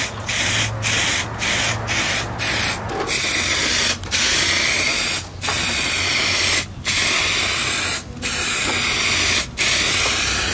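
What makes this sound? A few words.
spray can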